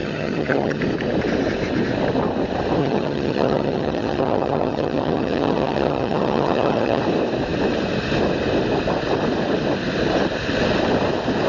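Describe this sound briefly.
John Deere 7230R tractor's six-cylinder diesel running under load while pulling a Väderstad Rapid seed drill through tilled soil.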